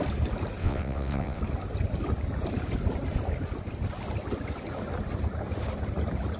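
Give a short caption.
Wind buffeting the microphone out on open water, with small waves lapping against the hull of a small boat.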